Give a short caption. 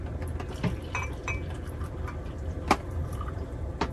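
About five scattered clinks and knocks of kitchenware being handled while making coffee (a stainless kettle, a glass jar and a ceramic mug), two of them ringing briefly, over a low steady hum.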